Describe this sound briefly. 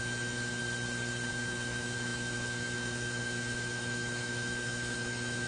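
Steady electrical hum and hiss with a thin high whine over it, unchanging, with no other sound.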